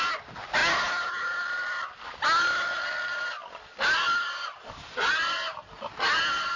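Wild boar squealing in distress, caught by hunting dogs: a loud run of about eight squeals, some short and some held for a second or more, with short breaks between.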